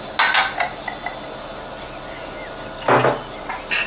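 Kitchen clatter: crockery, cutlery and cupboard doors knocking and clanking in a few sharp bursts, the loudest about three seconds in.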